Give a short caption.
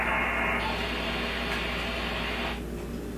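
Shortwave receiver static from a Yaesu FT-817 transceiver's speaker on a quiet ham band frequency: a steady hiss with no treble above the receive filter, the noise peaked by the tuned magnetic loop antenna.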